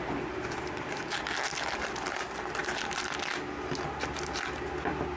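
A small plastic toy basket being handled and opened, with clicks, followed by a yellow plastic blind bag crinkling and crackling as it is pulled out and squeezed in the hand.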